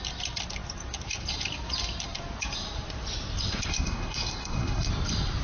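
Ratcheting wrench clicking in short, irregular runs as a bolt is tightened, with a few louder metal ticks. A low rustle of hands and tool against the engine bay comes in near the end.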